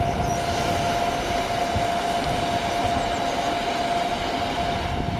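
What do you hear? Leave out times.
Train hauled by Siemens ES64 electric locomotives running past, with wheels rumbling on the rails and a steady electric whine from the locomotives.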